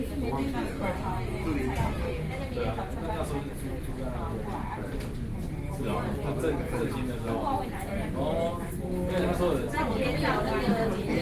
台大醫院, 中正區, Taipei City - in the hospital
In the hospital, Outside the operating room, Waiting and conversation, (Sound and Taiwan -Taiwan SoundMap project/SoundMap20121129-5), Binaural recordings, Sony PCM D50 + Soundman OKM II